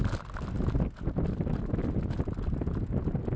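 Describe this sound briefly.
Wind buffeting the microphone while a bicycle is ridden, mixed with quick, irregular clicks and rattles from the bike going over the path.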